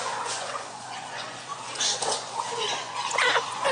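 A thin stream poured from a jug into a plastic bucket hanging from a spaghetti bridge, adding test load, faint and uneven, with a short vocal sound from onlookers near the end.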